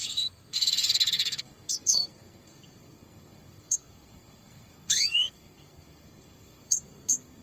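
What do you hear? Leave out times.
Red siskin (Spinus cucullatus) singing. Fast chirping trills open and close the passage.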